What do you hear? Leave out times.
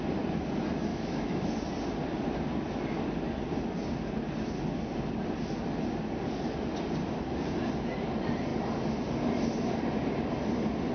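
Stockholm Metro C15 train running through a tunnel, heard from inside the carriage as a steady rumble of wheels and running gear.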